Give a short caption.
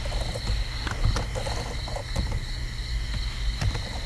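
Computer keyboard being typed on, irregular key clicks, over a steady low electrical hum and a thin high whine.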